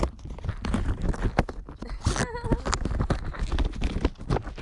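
Handling noise picked up by a GoPro inside a latex balloon: irregular knocks, rubbing and scraping of the rubber and the camera being moved, over a low rumble. A short wavering tone comes about halfway through.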